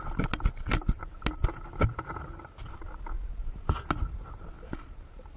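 Hand tools being picked up, handled and set down on a workbench: a string of sharp clicks and knocks, most of them in the first two seconds, with a few more around four seconds in.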